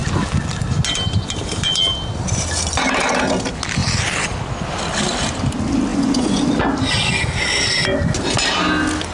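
A series of light metallic clinks and knocks as the fittings of a Big Green Egg ceramic kamado grill are handled. A short rushing scrape comes about two and a half seconds in.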